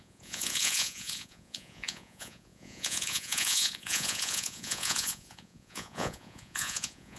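Baking parchment crinkling in bursts as a slab of chocolate tiffin is broken into pieces by hand, loudest about half a second in and again around three and a half seconds in, with a few sharp clicks near the end.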